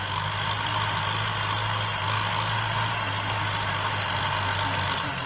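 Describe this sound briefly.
Diesel engines of Kubota M6040SU tractors running steadily under load while pulling cultivators through dry soil. The sound grows steadily louder as a tractor comes closer.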